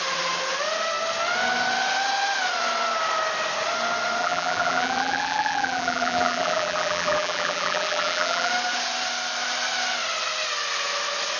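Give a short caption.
FPV quadcopter's brushless motors and propellers whining.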